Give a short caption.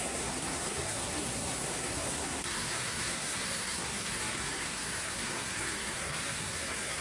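The Rhine Falls, a wide river waterfall in high flow, with white water rushing and crashing over rocks in a loud, steady noise.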